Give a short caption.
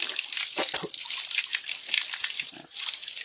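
Water running from an outdoor tap and splashing as a man scoops it onto his face with his hands. A few short breathy vocal noises come from him between splashes.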